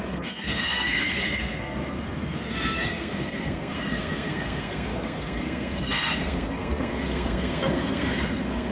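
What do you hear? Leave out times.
Freight cars rolling across a steel girder bridge, a steady low rumble with their wheels squealing high-pitched in four bursts.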